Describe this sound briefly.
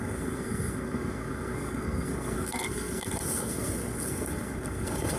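Wind noise on the microphone.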